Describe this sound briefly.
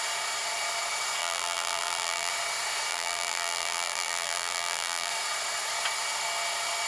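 Manual lathe turning a metal crusher shaft: the spindle runs with a steady high whine as the cutting tool takes a cut.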